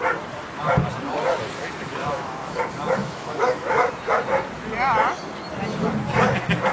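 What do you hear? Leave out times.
A German Shepherd whining and yipping in many short, high-pitched cries, one of them wavering, while working at heel.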